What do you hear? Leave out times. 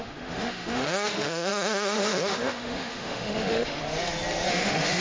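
Two small two-stroke motocross bikes revving hard through the corners, their engine pitch rising and falling with the throttle and shifts.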